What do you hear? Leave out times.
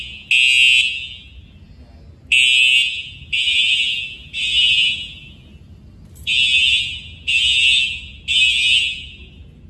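Simplex 4903-9417 TrueAlert horn strobes sounding a fire alarm evacuation signal in the temporal-three pattern: three short horn blasts.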